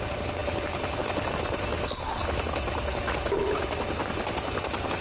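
Life Fitness motorized treadmill running with a steady low hum and a faint whine, with a man's running footfalls on the belt. A short hiss comes about two seconds in.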